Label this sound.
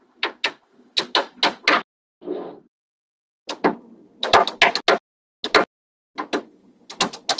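magnetic balls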